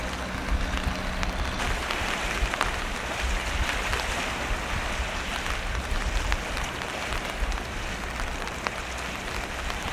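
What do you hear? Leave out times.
Strong wind buffeting the microphone, over a steady hiss of rain and choppy sea.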